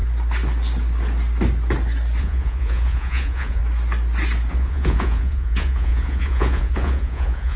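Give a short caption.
Point-sparring in padded gear on foam mats: scattered dull thuds and scuffs of feet and padded strikes at irregular moments, over a steady low hum.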